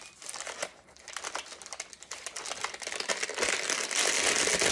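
Crinkling and rustling of parchment paper and deco mesh being handled and pressed down; it grows louder in the second half.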